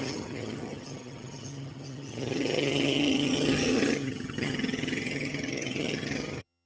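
Small motorcycle engine running on the street, getting louder about two seconds in as it revs past, then easing off; the sound cuts out abruptly near the end.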